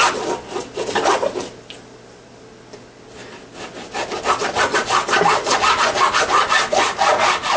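Kitchen knife sawing back and forth through a raw salmon fillet on a plastic cutting board, in quick repeated strokes. Two bouts of cutting, with a pause of about two seconds between them.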